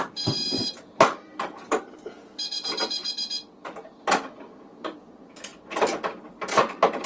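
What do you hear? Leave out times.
Reset key being worked in the lock of a Notifier NBG-10 fire alarm pull station: continuous rapid metal clicking and rattling, broken by a few short high-pitched ringing tones.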